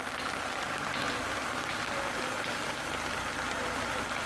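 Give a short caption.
Rain pattering steadily, with many small drop ticks. Under it, the Mercedes G-Class pickup's engine runs low as the truck crawls slowly.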